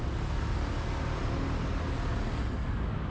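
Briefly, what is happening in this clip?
Motorcycle riding through heavy city traffic: steady engine and road noise with a low rumble, amid the sound of surrounding cars and trucks.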